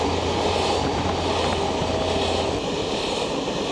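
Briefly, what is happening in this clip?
Train passing: a steady rolling rumble of wagons with regular clickety-clack of wheels over rail joints.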